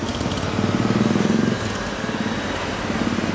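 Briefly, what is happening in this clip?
1990 Yamaha SRX400's single-cylinder four-stroke engine running through a very long exhaust. It idles with an even pulse.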